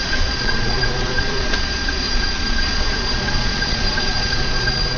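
Steady hum and hiss of a car's cabin with the engine and air conditioning running, a low drone under a faint, steady high-pitched whine.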